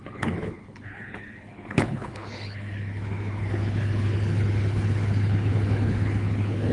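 A window being slid open, with a couple of knocks and a sharp click about two seconds in. After that the steady hiss of rain and a low outdoor hum come in louder and hold level.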